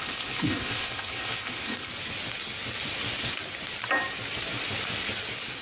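Sliced onions, garlic, ginger and curry leaves sizzling and crackling in hot oil in a frying pan, with a wooden spatula stirring and scraping through them about four seconds in. The sound cuts off abruptly just before the end.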